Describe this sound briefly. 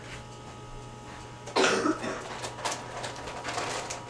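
Newfoundland puppy snuffling and pottering about a vinyl kitchen floor.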